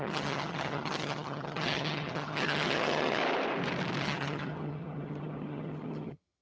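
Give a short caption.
Fuel tanks exploding and burning.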